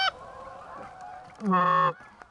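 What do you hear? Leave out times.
A large flock of Canada geese honking continuously, many calls overlapping in the distance.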